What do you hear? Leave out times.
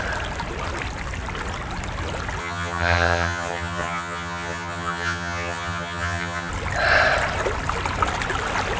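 A soft, steady rush of water fades in slowly from near silence.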